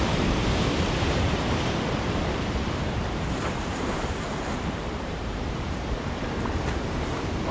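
Heavy surf washing over shore rocks, with wind buffeting the microphone; the wash is loudest at the start and slowly eases off.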